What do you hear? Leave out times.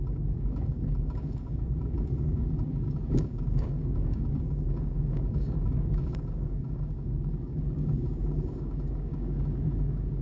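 Steady low road and engine rumble of a vehicle driving along, heard from on board, with a few faint clicks.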